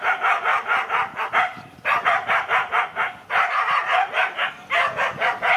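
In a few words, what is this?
dog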